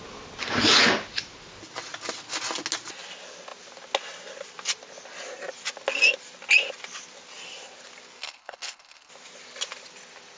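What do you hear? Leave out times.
Cardboard mock-up being handled and taped together with masking tape.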